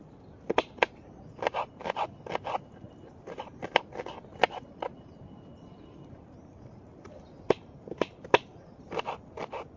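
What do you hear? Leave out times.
Kitchen knife cutting an onion on a wooden chopping board: irregular sharp knocks of the blade on the board, with short crunches as it slices through the onion.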